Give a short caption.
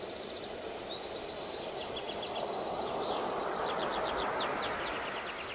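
Ocean surf washing in, swelling and fading slowly in long waves of hiss.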